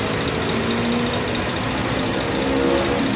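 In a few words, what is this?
bus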